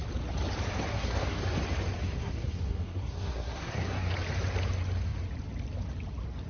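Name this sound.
lake waves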